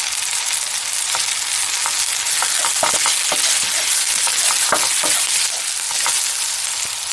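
Burgers and hot dogs sizzling on a hot grill: a steady hiss with scattered crackling pops.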